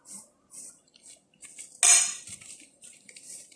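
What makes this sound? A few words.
dishes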